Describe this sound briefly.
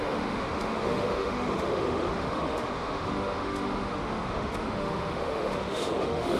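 Steady rushing noise of surf breaking on the beach mixed with wind buffeting the microphone.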